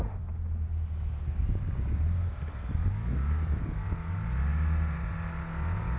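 Car engine revving under load in snow, its pitch rising and falling several times in the second half.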